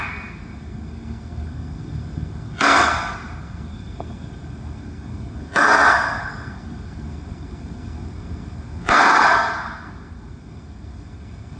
Sound effects > Human sounds and actions
Hand claps in Empty House
The reverberant sound of handclaps in an empty house.
handclap, clap, reverb, handclaps, echo, claps